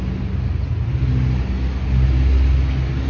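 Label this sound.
engine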